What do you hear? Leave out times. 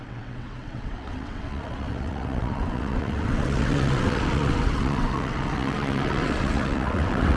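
Road vehicles passing on a street.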